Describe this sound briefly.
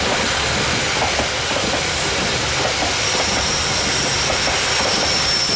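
A diesel-hauled Indonesian passenger train with business-class carriages approaches and passes at speed.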